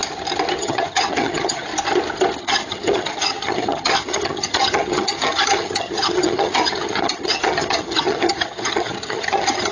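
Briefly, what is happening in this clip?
A machine running with a dense, rapid clattering rattle.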